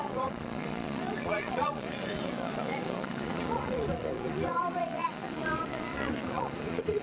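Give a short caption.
Engine of a hydraulic rescue-tool power pack running steadily as a car roof is cut, with people's voices over it.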